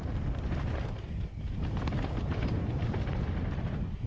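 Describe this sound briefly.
Heavy wind buffeting on an action camera's microphone, mixed with the rumble and clatter of a bike riding fast down a rough, rocky dirt trail.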